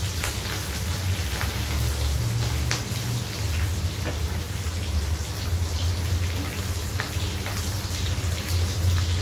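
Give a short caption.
Cubed onion, green chilli and capsicum sizzling and crackling in hot oil in a kadai while being stirred with a spatula, with a steady low hum underneath.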